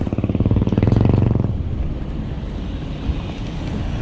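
A small motorcycle engine running close by, loudest about a second in and fading out before the two-second mark. A steady rushing of wind and road noise follows.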